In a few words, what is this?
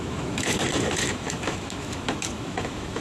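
seashells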